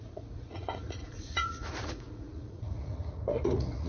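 A few light metallic clinks and knocks, one ringing briefly, as the grease cap is worked off a semi-trailer wheel hub.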